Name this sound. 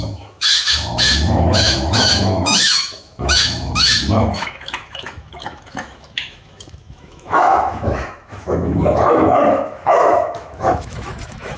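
dog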